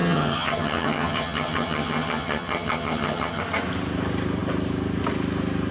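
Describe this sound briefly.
Caterpillar hydraulic excavator's diesel engine running loud and steady.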